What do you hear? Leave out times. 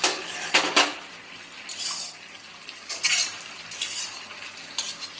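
A metal spatula scraping and clinking against an iron kadai as a thick curry is stirred, with a steel lid clattering as it is handled. The sharp knocks come at irregular times over a steady hiss from the simmering pot.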